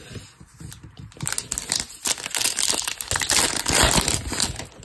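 Foil wrapper of a Topps Chrome baseball card pack being torn open and crinkled in the hands. A run of crackling and tearing starts about one and a half seconds in and is loudest near the end.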